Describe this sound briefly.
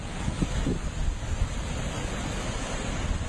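Heavy ocean surf surging and churning against a rocky shore, a steady rush of whitewater, with wind buffeting the microphone.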